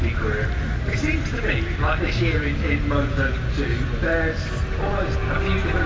Silverstone Circuit, Towcester, UK - british motorcycle grand prix ... 2021
moto two free practice three ... copse corner ... dpa 4060s to MixPre3 ...
East Midlands, England, United Kingdom, August 2021